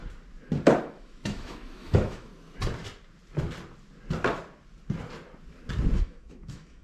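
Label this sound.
footsteps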